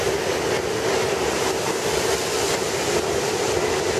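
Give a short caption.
New York City Subway R68 train running out of the station into the tunnel: a loud, steady rumble of wheels on rail with a constant drone underneath.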